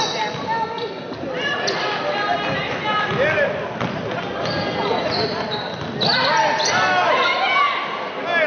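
Game sounds in a large gym: a basketball dribbled on the hardwood floor under many overlapping voices of players and spectators calling out.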